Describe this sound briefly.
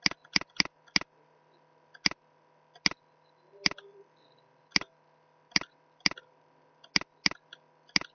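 Computer mouse button clicking repeatedly at an uneven pace, about twenty sharp clicks, stepping an on-screen voltage slider upward; a faint steady electrical hum underneath.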